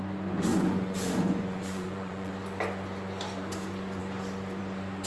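A steady low hum, with a few short knocks and rustles over it: a sharp click about two and a half seconds in and noisy bursts near the start and end.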